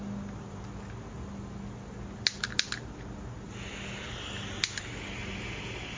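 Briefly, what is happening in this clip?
Small items handled on a soldering bench.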